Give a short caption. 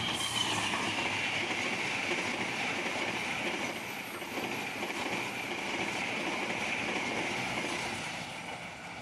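Argo Wilis passenger train hauled by a diesel locomotive passing at speed.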